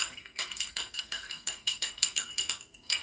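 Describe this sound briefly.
A spoon stirring sugar into water in a glass tumbler: quick, repeated clinks of the spoon against the glass, with a faint ringing tone.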